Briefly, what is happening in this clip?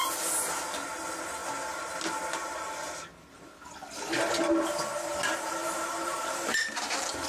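Toilet flushing: water rushing and gurgling through the bowl and cistern, with faint steady tones under the noise and scattered splashes.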